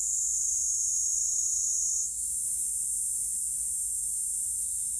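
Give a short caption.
Steady, high-pitched shrilling of insects in garden vegetation, with a few abrupt shifts in level and pitch.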